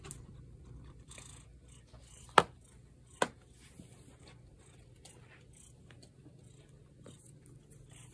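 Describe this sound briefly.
A domestic cat purring steadily close to the microphone, a continuous low rumble.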